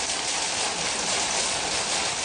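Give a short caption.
Rain falling on the metal roof of an indoor riding arena, heard from inside as a steady, even hiss with no let-up.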